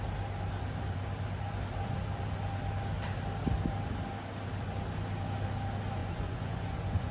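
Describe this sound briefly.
Inside an IFE Metis-HS high-speed traction lift car travelling up at speed (rated 210 m/min): a steady rushing noise with a constant low hum and a faint steady whine, and a few faint clicks.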